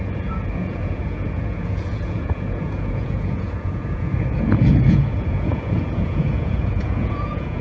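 Steady low rumble of a Class 91-hauled passenger coach running along the rails, heard from inside the coach, swelling louder for a moment about five seconds in.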